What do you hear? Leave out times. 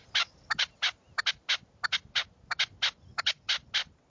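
Red-legged partridges calling.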